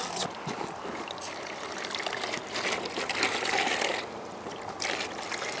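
Clean water poured from a plastic bin down a mesh kick-net, trickling through the net into a bin below as the net is rinsed to wash the collected invertebrates and sediment out of it. The pour thins briefly about four seconds in.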